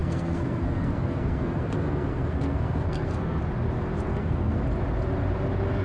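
Steady low rumble of passing street traffic, with a few light clicks of a fork against a plate.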